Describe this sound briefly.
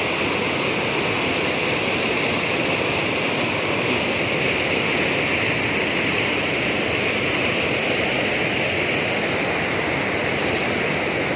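Steady rush of a lake's overflow water churning fast down a concrete channel, running high after rain.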